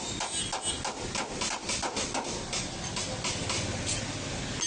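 Hammer blows on the bent steel front end of an accident-damaged Mahindra Scorpio, a quick run of sharp strikes at about four a second: dent-straightening work on the crash-damaged body.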